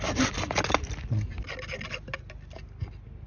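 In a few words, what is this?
hand saw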